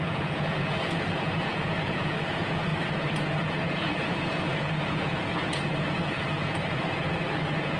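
Steady mechanical hum and rumble of running machinery, with a few faint light clicks from wires being fitted into a contactor's terminals.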